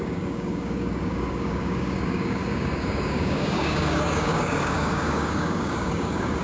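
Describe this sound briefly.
Road traffic passing.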